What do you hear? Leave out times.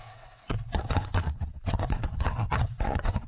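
A husky's fur and muzzle rubbing and bumping right against the camera's microphone: loud scraping and knocking in irregular bursts with a deep rumble, broken by a couple of short lulls.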